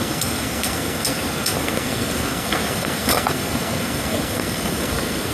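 Tent pegs being hammered into gravel ground for a tarp side wall: runs of sharp knocks about two or three a second, with one heavier knock around the middle and a new run starting near the end, over a steady hiss of rain.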